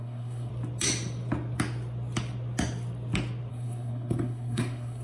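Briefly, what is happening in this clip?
Metal spoon clinking and scraping against a small glass bowl while mashing softened butter with herbs.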